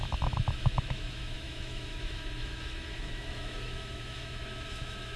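Tortilla chips sizzling in the hot oil of a commercial deep fryer, a steady hiss under a faint hum. In the first second the wire skimmer clatters against the steel fryer in a quick run of about ten knocks.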